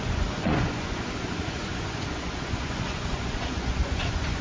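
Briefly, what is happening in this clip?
Steady low outdoor rumble, like wind on the microphone.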